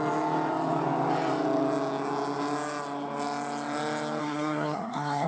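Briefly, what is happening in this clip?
Engines of several BMW E36 rallycross cars running hard together through a corner, their notes overlapping and shifting in pitch as the drivers get on and off the throttle.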